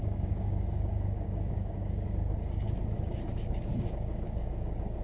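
Cessna 172R's four-cylinder Lycoming IO-360 engine and propeller running steadily at low taxi power, heard inside the cockpit.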